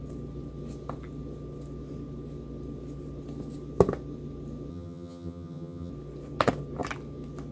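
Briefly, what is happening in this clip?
Close-miked eating of a McDonald's Big Mac between bites.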